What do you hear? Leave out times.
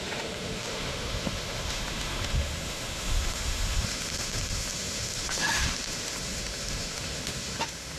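Bacon and corn sizzling in a hot cast-iron skillet, with a wooden spatula scraping and knocking against the pan as the food is spooned out.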